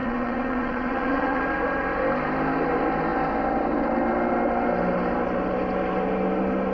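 Motorboat engine running hard as the boat accelerates away, its pitch climbing about one and a half to two and a half seconds in and again a little past the middle.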